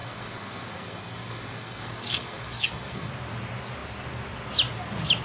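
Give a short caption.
Young chick peeping.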